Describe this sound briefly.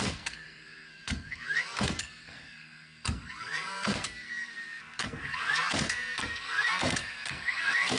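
Battery-powered nail gun tacking truss lumber together: about a dozen nails fired in quick succession, each shot preceded by the motor's rising whine.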